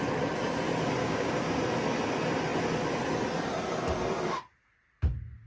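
Handheld propane torch hissing steadily while it melts chasing pitch, shut off abruptly about two-thirds of the way through. A single sharp knock follows half a second later as the torch cylinder is set down on the steel bench, then a couple of faint clicks.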